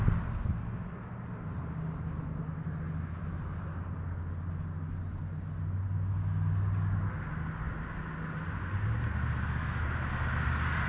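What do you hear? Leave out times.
Street traffic: vehicles passing, with tyre noise and low engine hum.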